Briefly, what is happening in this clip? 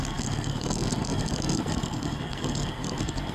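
Wind rushing over a bike-mounted camera's microphone, plus road and frame rattle from a road bicycle at about 20 mph, with irregular loud gusts.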